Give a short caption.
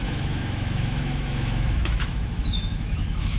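Low, steady rumble of a vehicle engine running nearby, its pitch wavering slightly.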